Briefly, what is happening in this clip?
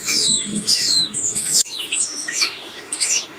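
Many small birds chirping, a dense continuous chatter of short high chirps and trills that overlap one another.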